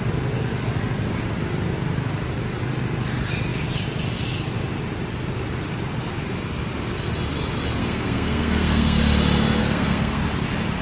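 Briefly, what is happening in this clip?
Steady low road-traffic rumble.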